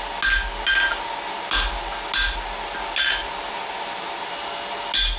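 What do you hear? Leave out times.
Hammer blows on a handled top tool driven into hot steel on a blacksmith's anvil, about thirty sharp metallic strikes, each with a bright ring.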